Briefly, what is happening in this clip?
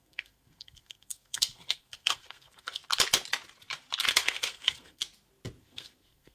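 Hands handling a disassembled Black & Decker 12V NiCd battery pack: plastic case parts clicking, knocking and scraping.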